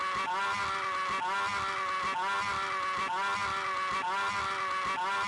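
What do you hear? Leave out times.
A loud, sustained droning chord with a steady repeating pulse, from a lo-fi experimental cassette track.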